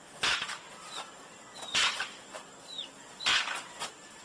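Long wooden fighting sticks clacking together in a tapado drill: three sharp strikes about a second and a half apart. Short high whistles falling in pitch come between them.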